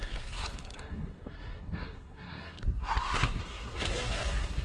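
Hooked tarpon splashing and thrashing at the water's surface beside the boat, loudest from about three seconds in, over a steady low rumble.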